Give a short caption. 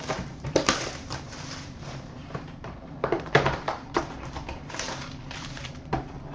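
Hands opening a box of Panini Titanium hockey cards and tearing into the packs: irregular crinkling, tearing and sliding of pack wrappers, cardboard and cards, with small taps as things are set down.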